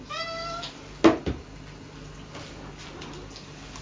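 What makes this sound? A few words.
cat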